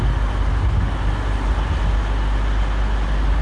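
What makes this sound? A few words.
diesel train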